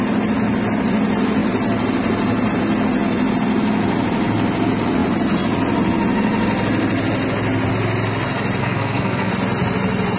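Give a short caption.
Soybean splitting and dehulling machine running steadily, driven by a small engine, as soybeans pass through it.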